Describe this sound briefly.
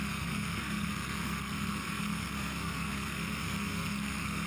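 Remos G3/600 light sport aircraft's engine and propeller droning steadily in cruise flight, heard from outside the cabin with a strong steady hum and no change in pitch.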